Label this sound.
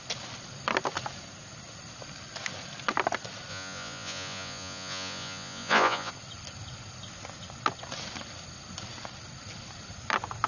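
peanut picking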